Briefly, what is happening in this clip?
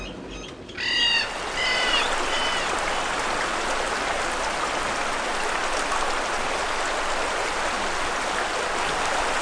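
Forest ambience.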